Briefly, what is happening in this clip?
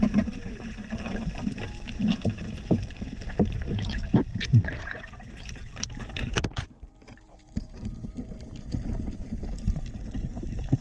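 Underwater sound of a diver swimming along a reef: muffled water rushing and a low rumble of movement.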